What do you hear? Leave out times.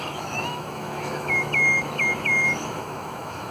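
Twenty-eight parrot (Australian ringneck) calling.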